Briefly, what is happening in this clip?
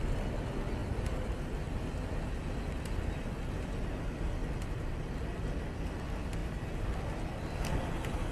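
Lego Break Dance fairground ride model running, with a steady mechanical whir and rumble from its motors and gears.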